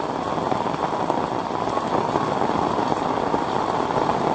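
Heavy rain falling steadily, an even, constant hiss.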